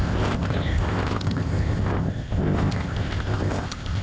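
Wind buffeting the microphone of a handlebar-mounted camera as an electric mountain bike rides over a gravel track, a heavy steady rumble with many small clicks and rattles of gravel under the tyres.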